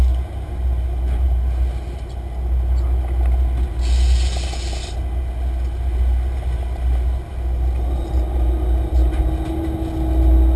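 Sportfishing boat running under way: a deep engine rumble with a hum that grows stronger in the second half, wind buffeting the camera microphone, and a brief burst of hiss from wake or spray about three and a half seconds in.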